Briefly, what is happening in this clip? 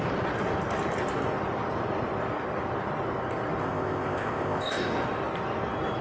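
Low, steady room tone picked up by a presentation microphone.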